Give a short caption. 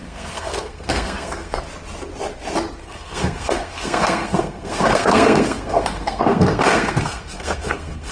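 Microfiber cloth rubbing and wiping the inside of a hard plastic tool case in irregular strokes.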